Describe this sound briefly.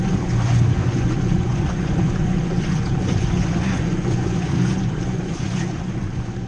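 Torqeedo Ultralight electric kayak motor running steadily under power, with water rushing along the hull, as the kayak is driven toward a hooked fish to recover line.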